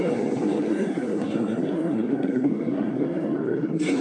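Film soundtrack played over a room's speakers: a loud, steady rumbling mix with voices in it.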